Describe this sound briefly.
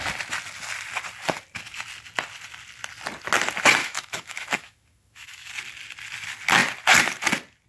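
Bubble wrap crinkling and crackling in bouts as it is pulled and unwrapped by hand, with packing tape being peeled off; a few sharp crackles stand out.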